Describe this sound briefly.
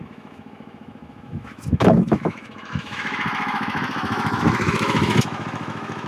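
Woodland Mills HM122 portable bandsaw mill running, its engine driving the blade through a log.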